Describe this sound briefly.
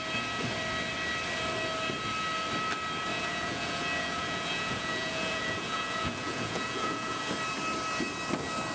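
Jet aircraft noise on an airport apron: a steady high whine over a rushing roar.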